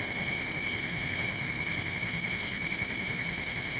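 A cricket singing: a steady high-pitched trill that pulses evenly, about thirteen times a second.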